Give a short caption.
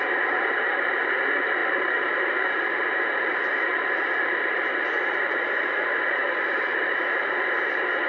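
Uniden Bearcat 980SSB CB radio on AM channel 28 giving a steady, unchanging hiss of static through its speaker.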